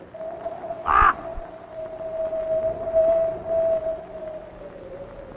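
A common raven calls once, about a second in, over a faint, steady held tone.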